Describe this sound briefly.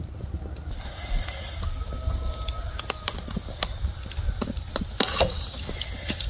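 Wood embers in a metal brazier crackling with scattered sharp pops.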